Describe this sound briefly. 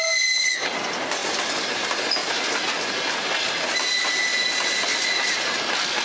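DR1A diesel multiple unit approaching and passing: the rumble of its engine and wheels swells, peaks as it goes by and fades away.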